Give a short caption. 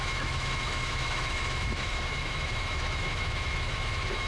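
A 2012 Honda Civic's natural-gas four-cylinder engine idling steadily with a misfire on cylinder 3 (code P0303). A steady high whine runs over the low engine rumble.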